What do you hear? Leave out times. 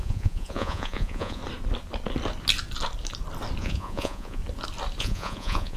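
Close-miked eating sounds of a person chewing ugali, stewed cabbage and beef: a steady run of wet smacking and chewing clicks.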